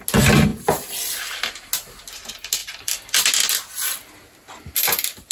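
Aluminium toaster end casing and its mains cable being handled and shifted on a workbench. There is a loud knock and rattle about half a second in, then scattered light clicks and metallic clatters.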